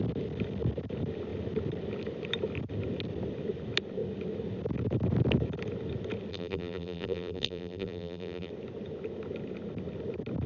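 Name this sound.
rain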